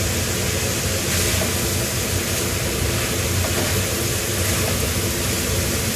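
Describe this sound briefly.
Sliced bitter melon and ground beef sizzling steadily in a frying pan, with scattered light scrapes and taps of a wooden spatula stirring them.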